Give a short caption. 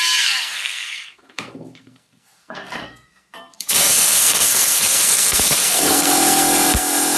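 Handheld high-speed rotary carving tool working into the wood.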